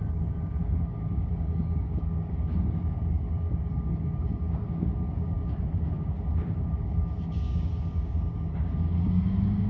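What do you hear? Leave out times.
Diesel freight train passing, led by a BNSF GE ES44DC locomotive.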